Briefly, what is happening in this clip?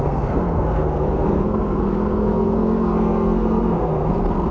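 Yamaha WR250 trail bike engine being ridden off-road.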